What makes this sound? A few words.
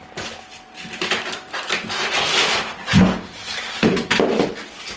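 cardboard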